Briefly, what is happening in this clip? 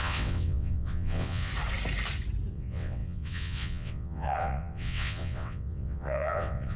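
Stiff deck brush scrubbing a wet concrete patio: uneven swishing strokes of bristles over wet, soapy concrete.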